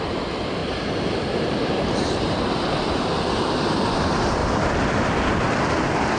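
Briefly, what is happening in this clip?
Surf breaking and washing up the beach, swelling louder as waves run in, with wind buffeting the microphone.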